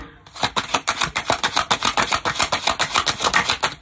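A tarot deck being hand-shuffled: a knock, then a fast, even run of card clicks, about nine a second.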